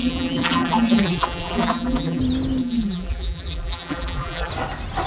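A bird cooing twice: two long, low, even coos, each rising and then falling in pitch. These are followed by faint chirps from small birds.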